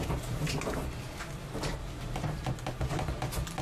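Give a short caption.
Gloved hands pressing and patting guokui flatbread dough flat on a glass board: soft, irregular taps and rubbing, over a steady low kitchen hum.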